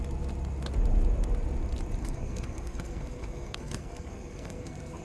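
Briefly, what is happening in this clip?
An open fire burning under a large metal pot: a low rumbling roar, with scattered crackles and pops.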